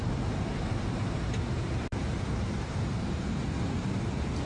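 Steady engine and road-traffic noise with a low hum, broken by a very brief dropout about two seconds in.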